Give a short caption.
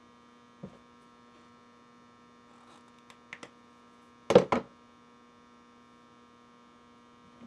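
A steady electrical hum, with scattered sharp clicks and knocks of wires and small parts being handled on a workbench; three of the knocks are much louder than the rest.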